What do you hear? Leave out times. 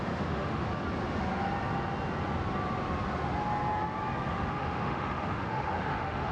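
Police sirens wailing faintly, their pitch slowly rising and falling, over a steady rushing noise.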